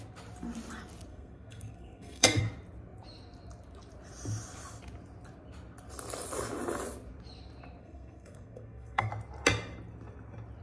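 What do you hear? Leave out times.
Metal fork clinking against a glass bowl of noodle soup, a handful of sharp separate clinks.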